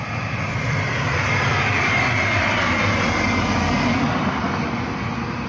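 A passing vehicle: a rushing rumble that swells to a peak about one and a half to two and a half seconds in, then slowly fades away.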